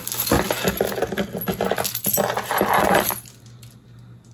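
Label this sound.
jewelry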